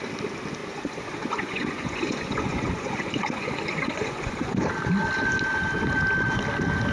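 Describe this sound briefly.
Underwater sound through a snorkeler's camera.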